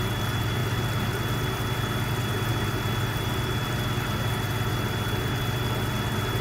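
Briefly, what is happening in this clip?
Steady low hum of running aquarium equipment, with a thin high tone held constant above it.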